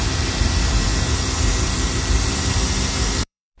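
Steady hiss of wind and road noise inside a moving vehicle, with a low engine drone underneath; it cuts off abruptly about three and a half seconds in.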